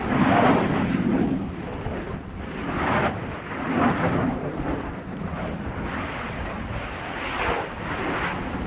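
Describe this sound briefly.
Stromboli volcano's active crater: a continuous deep rumble that swells in several louder surges.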